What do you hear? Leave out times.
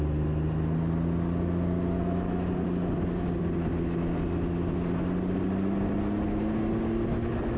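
Can-Am Ryker 900's three-cylinder engine under way.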